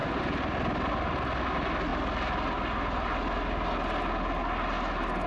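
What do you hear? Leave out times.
Bell Boeing CV-22B Osprey tiltrotor in flight with its nacelles tilted up, its two Rolls-Royce AE1107C turboshafts and proprotors giving a loud, steady drone with a held whine.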